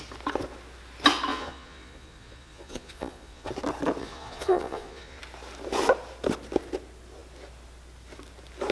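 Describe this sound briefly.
Hand-stitching: waxed ribbon thread pulled through the holes of a PVC boot welt, a series of short, irregularly spaced pulls with small clicks.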